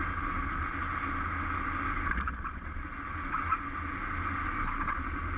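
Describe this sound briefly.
Peterbilt truck's diesel engine running steadily while the truck drives at town speed, with road and wind noise.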